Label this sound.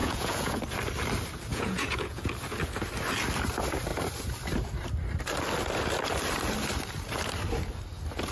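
plastic bags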